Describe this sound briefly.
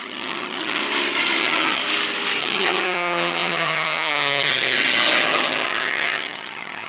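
A small aerobatic propeller plane flies past under power.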